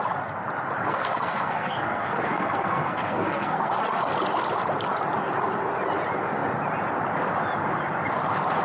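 Running water of a stream at the snowy bank, a steady flow with small irregular splashes.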